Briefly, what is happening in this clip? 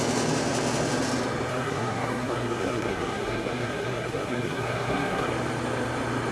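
Wood lathe driving a homemade disc sander at about 1700 RPM, running with a steady hum.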